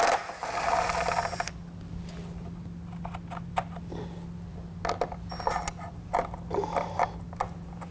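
Cordless drill with a 10 mm socket whirring briefly near the start as it spins a nut off a stud on a plastic truck grille, followed by scattered clicks and taps of the tool and nuts against the plastic.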